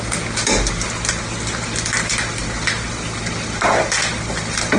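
A cooking utensil scraping and clacking in a frying pan of stir-fried vegetables as some are scooped out into a bowl, over a faint sizzle. There are sharp clacks about half a second in and a cluster of them around three and a half to four and a half seconds in.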